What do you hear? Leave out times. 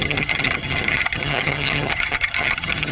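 Mountain bike riding fast down a rocky, loose downhill trail: a continuous clatter and rattle of the bike and its tyres over stones and ruts. It is heard close up through a GoPro HD Hero's housing.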